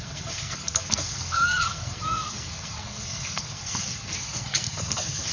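Baby macaque giving two short, arching squeaks about one and a half seconds in, over scattered rustling and ticking of dry leaves and a low steady hum.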